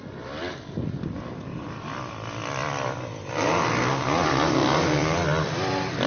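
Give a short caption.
Several motocross bikes racing on a dirt track, their engines revving up and down as they accelerate and pass.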